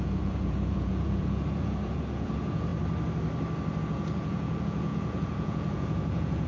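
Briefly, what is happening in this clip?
School bus engine running steadily, heard from the driver's seat.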